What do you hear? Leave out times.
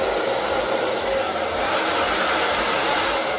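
Handheld electric hair dryer running steadily, a continuous rushing blow with a faint steady whine.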